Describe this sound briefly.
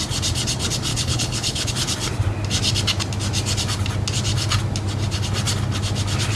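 Needle file rasping in fast back-and-forth strokes on the plastic of an airsoft gas-blowback magazine, stopping briefly a few times. The plastic is being thinned slightly to cure a gas leak at the magazine-catch slot. A steady low hum runs underneath.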